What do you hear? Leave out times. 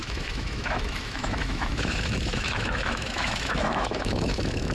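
Mountain bike rolling over a rough trail: steady rumbling noise with frequent rattles and knocks.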